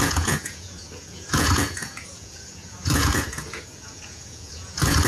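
Enjomor hit-and-miss model engine being turned over by hand at its flywheels to get it started, giving a short clattering burst of clicks and knocks four times, about every one and a half seconds.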